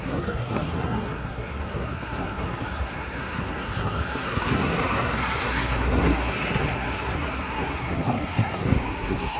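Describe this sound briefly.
City street traffic: cars and trucks running past with a steady low rumble.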